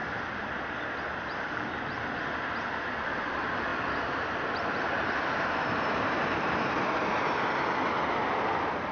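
Noise of a passing vehicle: a steady rush that swells to its loudest about seven and a half seconds in and then eases off. A few faint, short bird chirps come in the first half.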